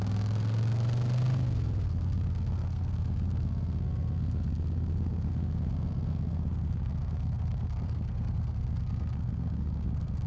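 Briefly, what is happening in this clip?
Harley-Davidson Softail's 124 cubic inch S&S Evo V-twin engine accelerating.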